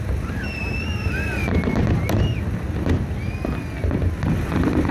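Aerial fireworks shells bursting in a string of sharp bangs, the loudest just after two seconds in, with a few high, wavering whistling tones between the bursts.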